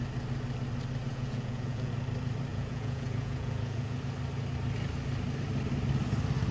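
Vehicle engine idling with a steady low hum that grows a little louder near the end.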